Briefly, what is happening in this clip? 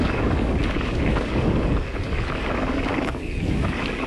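Wind rushing over the camera microphone and tyres rumbling on a dirt trail as a full-suspension mountain bike rides downhill, with knocks and rattles from the bike over bumps.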